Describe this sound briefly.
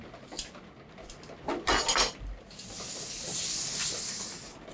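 A whole sturgeon being handled in a stainless steel tray of liquid: a few knocks.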